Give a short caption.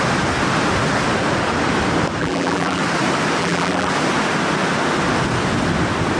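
Strong, gusty wind rushing through marsh brush and buffeting the microphone as a loud, steady roar.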